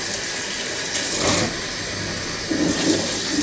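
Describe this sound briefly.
Water running steadily from a kitchen sink tap sprayer onto a wet cat being rinsed, with some splashing.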